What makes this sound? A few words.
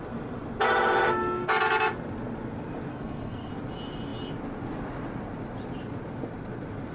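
truck horn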